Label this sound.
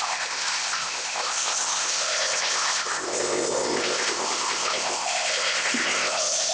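water tap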